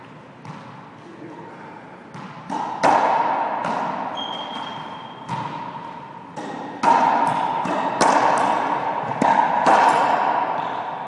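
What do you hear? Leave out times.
Racquetball in play in an enclosed court: sharp cracks of the ball off racquets, walls and floor, each ringing on in the court's echo.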